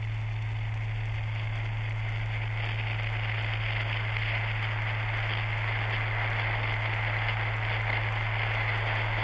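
Beer foam fizzing and crackling as it wells up out of the top of an opened can, getting a little louder after about three seconds, over a steady low hum.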